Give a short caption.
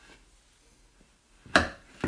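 Chef's knife cutting through a chocolate-topped bar on a wooden cutting board, the blade knocking against the board.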